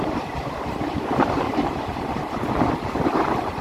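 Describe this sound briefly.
Passenger train running along the track, a steady noise of wheels on rails.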